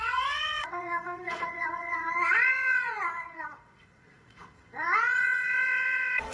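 Cats meowing. A short meow comes first, then two long, drawn-out meows from a grey cat: the first rises and falls in pitch, the second is held steady. A sharp click comes right at the end.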